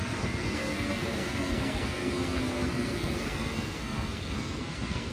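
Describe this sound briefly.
An electric train running past: a steady rumble with a motor whine that glides down and up in pitch.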